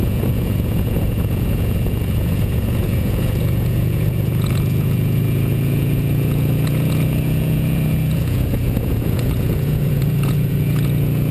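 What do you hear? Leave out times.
Motorcycle engine under way, heard from on board.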